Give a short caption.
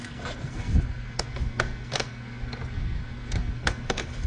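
Irregular metallic clicks and clinks of a hand wrench loosening and lifting off battery cable terminal clamps, over a steady low hum.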